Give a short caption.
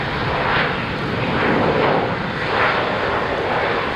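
Jet airliner engines.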